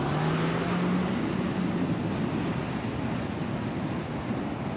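Floodwater rushing hard across a road in a steady loud roar of water. Over the first two seconds a vehicle engine revs up, rising in pitch, as it pushes through the current.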